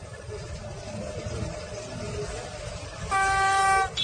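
A brown bear blowing a long straight trumpet-style horn: one steady, held blast that starts abruptly about three seconds in and sounds to the end, over a low rumble.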